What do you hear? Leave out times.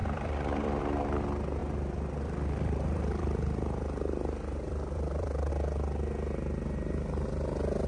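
Helicopter turbine and rotor blades running loud, a fast steady chop, as it hovers and sets down.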